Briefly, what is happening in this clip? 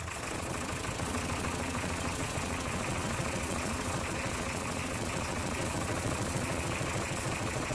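1977 VW Rabbit's four-cylinder diesel running rough just after a cold start, on only three cylinders because one injector has yet to bleed out.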